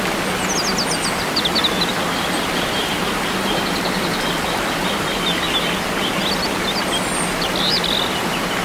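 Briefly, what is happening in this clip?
Background nature ambience: small birds chirping and twittering at scattered moments over a constant hiss, with a low steady hum beneath.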